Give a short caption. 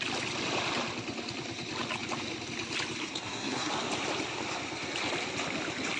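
A small engine running steadily.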